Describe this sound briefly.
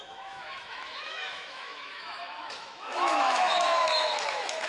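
Handball match in a sports hall: players' and spectators' voices with the ball bouncing on the floor.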